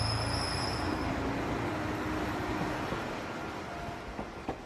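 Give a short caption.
Train running on rails.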